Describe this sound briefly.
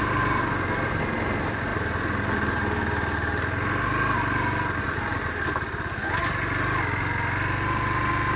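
Motorcycle engine running under way.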